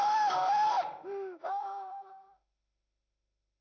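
A man's voice giving drawn-out vocal cries without words: one held for about a second, then two shorter ones, the first falling in pitch, stopping about two and a half seconds in.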